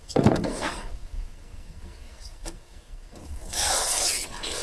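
Running water starts about three and a half seconds in as a steady hiss, after a short rustling rumble near the start.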